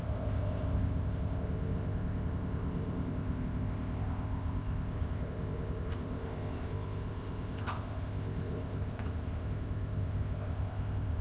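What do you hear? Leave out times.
Hydraulic excavator running under working load, heard from inside the cab: a steady low diesel rumble with a steady whine on top whose pitch shifts a few times as the machine digs and swings.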